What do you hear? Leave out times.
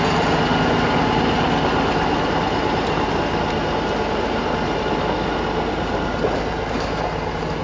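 Diesel engine of a semi truck running steadily at low speed as the tractor-trailer pulls slowly past.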